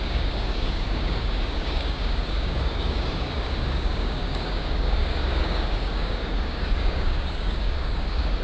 In the temple plaza, Birdsong, Traffic Sound, Sound of the waves